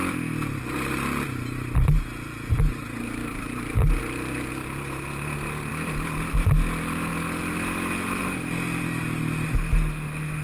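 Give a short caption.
Honda FourTrax ATV's single-cylinder four-stroke engine running on a trail ride, its pitch rising and falling with the throttle, under frequent loud low thumps and clattering as the machine jolts over rocks and ruts.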